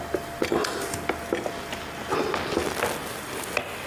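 Irregular sharp clicks and knocks of a FeiyuTech Scorp Pro camera gimbal's hard parts being handled as its side handle is fitted to the base and its arms are gripped.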